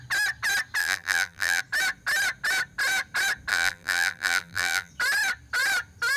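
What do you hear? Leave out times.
Female junglefowl's 'bekikuk' clucking call, used as a lure to call in males.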